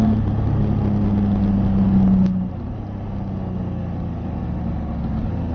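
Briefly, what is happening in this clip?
Triumph Tiger 800 XCA's three-cylinder engine running under way.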